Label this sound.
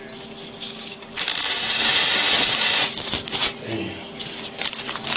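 handling noise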